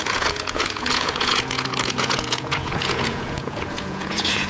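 Clear plastic packaging bag crinkling and crackling as it is handled, followed near the end by the rustle of a folded paper instruction leaflet being picked up.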